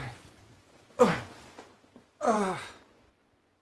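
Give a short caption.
A person sighing heavily and repeatedly.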